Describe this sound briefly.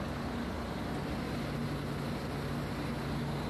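Double-decker diesel bus engine running close by with a steady low hum.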